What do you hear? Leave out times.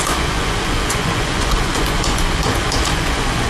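Scattered clicks of a computer mouse and keyboard: mouse buttons, scroll wheel and the Shift key, over a steady low hum.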